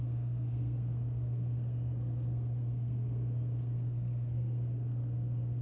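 Reef aquarium's water pumps running with a steady low hum, over the trickle and splash of circulating water.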